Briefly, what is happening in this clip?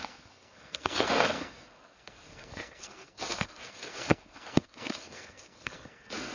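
Snow shovel scooping and scraping through snow.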